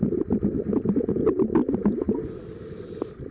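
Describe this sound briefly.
A scuba diver's regulator exhaust bubbles heard underwater.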